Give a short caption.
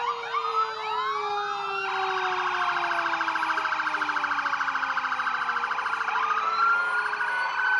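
Several fire truck sirens sounding at once as the trucks pass, overlapping long rising-and-falling wails with stretches of rapid yelping warble.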